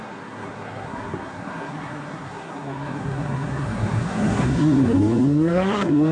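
2015 Audi R8 V10 Plus's naturally aspirated 5.2-litre V10 driving past: a low steady engine note at first, then the pitch climbs steeply from about four seconds in as the car accelerates by, loudest as it passes, settling into a higher steady note near the end.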